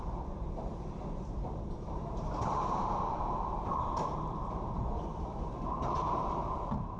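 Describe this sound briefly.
A racquetball rally: the ball is struck by racquets and smacks off the court walls and floor, giving about ten sharp, irregularly spaced hits over a steady background hum.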